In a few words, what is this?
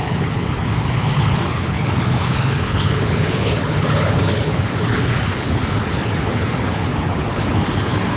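road traffic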